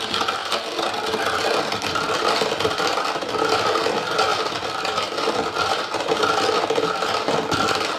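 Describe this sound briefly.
Hand-cranked metal meat grinder turned steadily, its worm grinding menengiç (terebinth) coffee paste and pushing it out through the plate with a continuous metal grinding and rattling.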